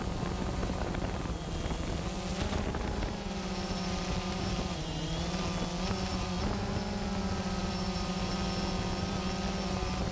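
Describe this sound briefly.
Multirotor drone's electric motors and propellers humming steadily, heard from the camera on board, with the pitch dipping and recovering briefly a couple of times as the motors change speed.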